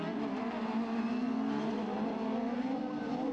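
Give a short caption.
Several 1600 cc autocross buggies racing together on a dirt track. Their engines rev high and drop back again and again as the drivers shift and work through the corners, with several engine notes overlapping.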